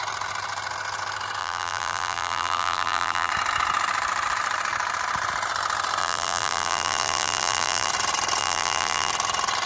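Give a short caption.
Miniature steam car engine running on compressed air from an airline: a rapid, steady chuffing with hissing exhaust.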